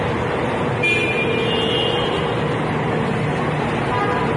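Steady traffic and engine noise close by, with a vehicle horn tooting briefly about half a second in and sounding again, longer, near the end.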